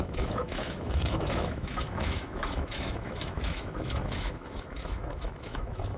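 Steam traction engine running, its gears and motion clanking and rattling in quick, irregular knocks over a low rumble.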